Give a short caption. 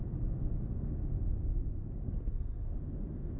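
Steady low rumble of a car on the move, with road and engine noise heard from inside the cabin.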